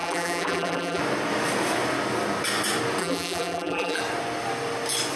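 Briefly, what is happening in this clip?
Metal spoon clinking and scraping against ceramic soup bowls while eating, a scatter of short sharp clinks over a steady background hum.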